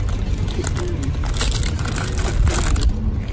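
Clear plastic packaging of a phone case crinkling and rustling as it is handled, in irregular short crackles.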